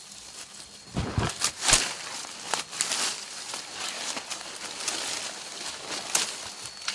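Dry leaf litter and bamboo stems rustling and crackling as a bamboo shoot is pulled from a bamboo clump by hand, with a few heavier knocks between one and two seconds in.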